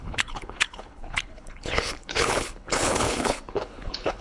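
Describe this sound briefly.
Close-miked eating of enoki mushrooms in chili sauce: wet chewing and smacking clicks throughout, broken by several long slurps as strands are sucked in off a fork.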